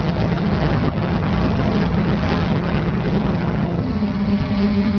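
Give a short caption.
DJI Flame Wheel F550 hexacopter's brushless motors and propellers humming at a steady pitch, heard from the camera on the craft.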